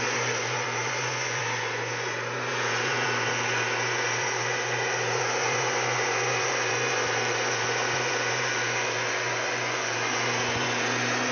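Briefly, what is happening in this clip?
STIHL backpack mist blower's two-stroke engine and fan running steadily while it blows herbicide mist through its nozzle.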